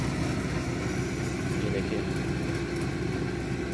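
Tractor engine running steadily under load, pulling a strip seeder that is sowing wheat through a very wet field.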